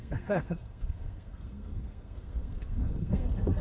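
Brief snatches of people talking over a low rumble of wind on the microphone, which grows stronger in the second half.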